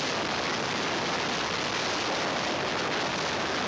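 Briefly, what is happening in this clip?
Small motorboat under way: wind rushing over the microphone, mixed with the motor and the hull running through the water.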